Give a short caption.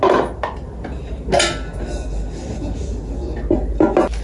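Electric pressure cooker's lid being opened and its metal inner pot lifted out and handled.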